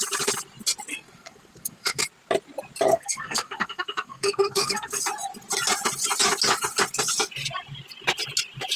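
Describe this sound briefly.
Steel ladle stirring blended carrot into milk in a stainless steel pot, scraping and clinking against the metal in irregular taps and short scrapes.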